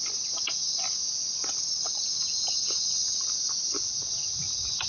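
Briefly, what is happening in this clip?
Steady high-pitched chorus of insects, with scattered sharp clicks of eating.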